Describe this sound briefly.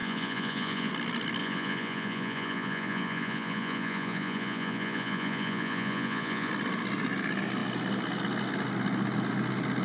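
Tractor engine and the PTO-driven straw chopper it pulls, working together with a steady mechanical drone.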